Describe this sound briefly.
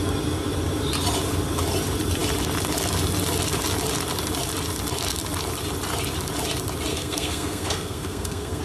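Liquid bubbling vigorously in a large steel kadhai over a burner, a steady rushing, bubbling noise.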